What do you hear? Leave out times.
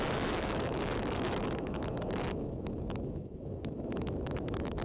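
Wind rushing over an old GoPro's microphone on a mountain bike descending a dirt trail at speed, mixed with the rattle of the bike over the bumpy ground.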